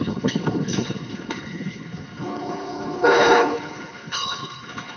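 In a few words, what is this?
passenger train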